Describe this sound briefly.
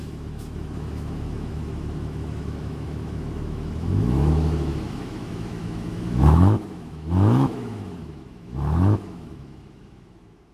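Exhaust of a BMW E39 520i's 2.2-litre straight-six with the muffler deleted, heard at its twin tips.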